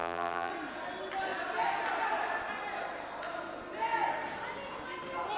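Indistinct voices in a large hall, with a few faint knocks.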